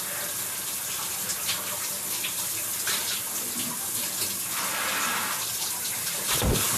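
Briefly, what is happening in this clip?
Shower running steadily, water spraying and splashing on a person in a tiled bathtub.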